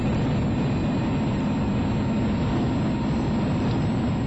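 Mitsubishi Lancer Evo 6.5 WRC rally car's turbocharged four-cylinder engine and gravel road noise heard from inside the cabin, running hard at a steady pace.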